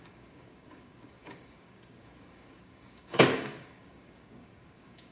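Light clicks and taps as the metal casing panel of a 1914 National Cash Register is worked loose by hand, with one much louder sharp knock a little past halfway.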